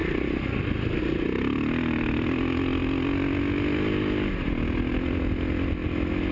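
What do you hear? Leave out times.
KTM enduro motorcycle engine under way on a dirt track, its note rising and falling again and again as the rider accelerates and backs off, over a heavy low rumble.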